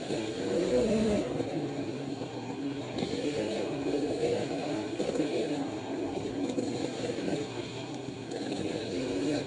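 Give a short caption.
Dirt bike engine heard up close from the moving bike, revving up and down with the throttle; its pitch climbs in several short surges.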